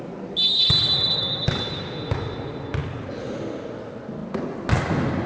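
Referee's whistle blown in one long blast of about two seconds, with a few sharp thuds of a volleyball being hit and bouncing on a gym floor.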